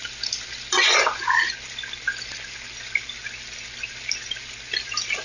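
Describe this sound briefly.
Mutton karahi sizzling hard in a non-stick wok as the masala fries dry in oil.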